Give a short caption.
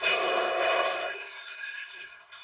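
Two short whistle toots.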